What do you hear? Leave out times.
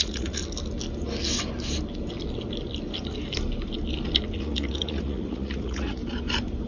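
Close-up chewing of crispy fried chicken and potato wedges, with many short sharp crunches over a low steady hum.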